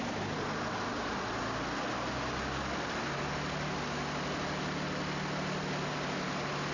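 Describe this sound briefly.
Diesel engine of a stationary London Transport RT-type double-decker bus idling steadily.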